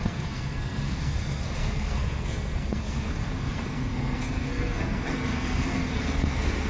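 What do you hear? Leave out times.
Steady low rumble of heavy construction vehicles, such as a dump truck, running, with a few short sharp knocks.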